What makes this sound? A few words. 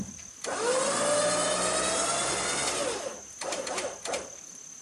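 winch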